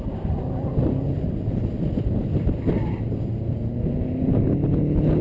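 2012 Mustang GT's 5.0 V8 with a Borla ATAK exhaust running at idle while the car stands still, its pitch rising gently over the last couple of seconds as the revs come up.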